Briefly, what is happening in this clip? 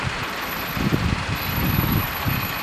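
Road vehicles idling while they wait at a level crossing, a heavy truck among them, under a steady hiss.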